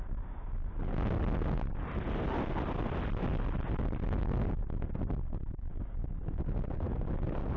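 Loud wind buffeting a moving camera's microphone: a dense, steady rumble that nearly overloads the recording.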